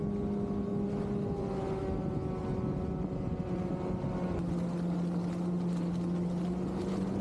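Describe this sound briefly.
Small outboard motor running at speed, pushing an inflatable boat over the water.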